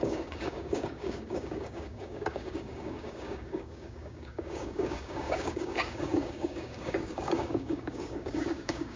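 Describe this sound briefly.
Hands handling and flexing a Hermann Oak latigo-leather tool pouch: steady rubbing and scuffing of the leather, with frequent small clicks and taps.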